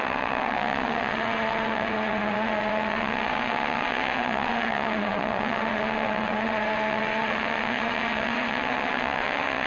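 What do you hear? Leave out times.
Racing car engine heard from onboard, running hard at nearly constant revs. Its pitch wavers slightly.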